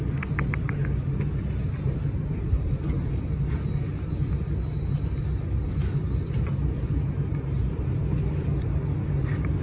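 Steady low outdoor rumble, with a quick run of four faint ticks about half a second in.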